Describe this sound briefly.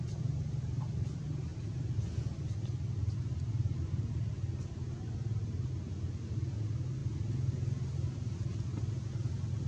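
A steady low engine rumble, running evenly throughout.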